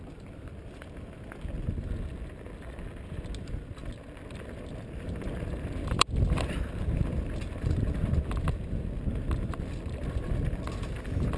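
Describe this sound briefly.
Mountain bike descending rough, rocky singletrack: wind buffeting the microphone.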